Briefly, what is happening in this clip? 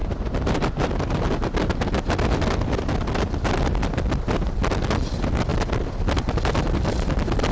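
Wind buffeting the microphone of a camera held in a moving road vehicle, over the steady rumble of the vehicle travelling at speed. The noise is loud and constant, with frequent gusty bursts.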